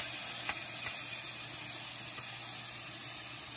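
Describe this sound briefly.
Seasoned goat liver sizzling in hot oil in a pot: a steady frying hiss that eases slightly over time.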